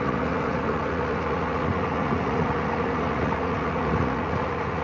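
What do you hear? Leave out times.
Speedboat's outboard motor running steadily at speed, with the rush of the churning wake and water under the hull.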